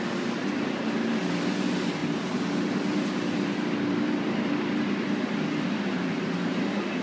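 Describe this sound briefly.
Steady machine hum of a PP/PS plastic sheet extrusion line running: motors and fans giving several low, even tones over a constant hiss.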